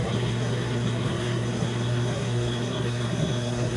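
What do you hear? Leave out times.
Steady low hum of a rolled-ice-cream machine's refrigeration compressor chilling the steel cold plate.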